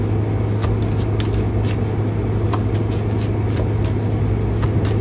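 A deck of oracle cards being shuffled by hand: irregular soft card snaps, a few a second, over a steady low hum.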